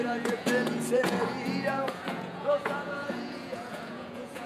Sevilla, Provinz Sevilla, Spanien - Sevilla - Plaza de San Andres - street bars
At the Plaza de SAn Andres in the evening. The sound of people sitting outside at the street bars talking - a singer and a guitar player.
international city sounds - topographic field recordings and social ambiences